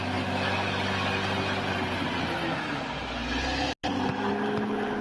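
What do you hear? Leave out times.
Caterpillar D6R XL bulldozer's diesel engine running hard while the dozer works earth.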